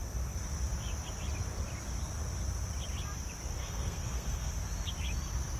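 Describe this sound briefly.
Wind rumbling against the microphone, with a steady high-pitched insect buzz over it and scattered faint short chirps.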